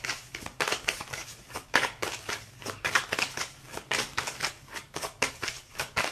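A tarot deck shuffled by hand: quick, irregular crackling clicks of the cards riffling against each other, several a second.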